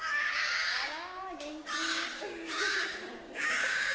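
Two-month-old Asian black bear cubs crying, about four hoarse, rasping cries in a row.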